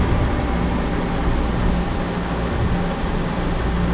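Steady low rumble and hiss of background room noise, with no distinct events.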